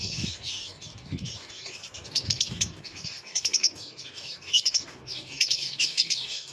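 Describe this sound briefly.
A flock of caged lovebirds chattering with rapid, high-pitched chirps and squeaks throughout.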